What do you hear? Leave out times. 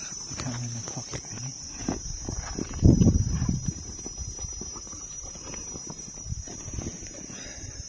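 A steady, high-pitched insect chorus, with a series of irregular knocks and clicks.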